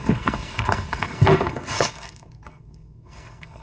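A cardboard shoe box and its packing being handled and opened: a few short knocks and rustles in the first two seconds, the loudest about one and a half seconds in, then only faint room noise.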